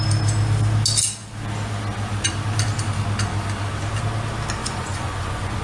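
Hand tools clinking on steel as a collet-type bearing puller is tightened inside a scooter's front wheel bearing so it expands and grips the bearing. There is a bright ringing clink about half a second in, followed by scattered light clicks from the wrench and ratchet handles, over a steady low hum.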